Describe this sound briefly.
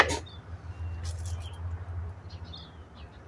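A single sharp click from the 1990 Yamaha YZ490's kick-start just after a kick that leaves the engine not running.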